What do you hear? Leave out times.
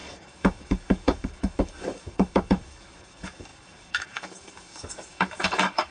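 Clear acrylic stamping block with a mounted rubber stamp tapped again and again on a Memento ink pad to ink it.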